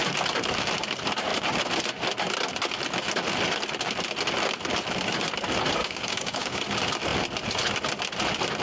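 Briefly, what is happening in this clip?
Hail and rain pelting the car's roof and windshield, heard from inside the car: a dense, steady patter of countless small hits.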